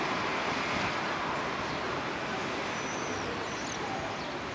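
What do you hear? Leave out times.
Steady, even rumble of distant city traffic heard from above the rooftops, slowly fading a little.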